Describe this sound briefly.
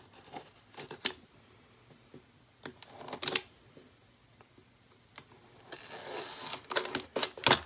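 Pocket-knife blade slitting the seal labels and plastic wrap on a cardboard box.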